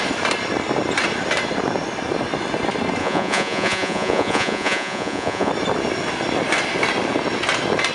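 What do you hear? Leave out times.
Russian Railways passenger coaches rolling past as the train pulls away, gathering speed. The wheels click irregularly over the rail joints, and the rolling noise grows steadily louder.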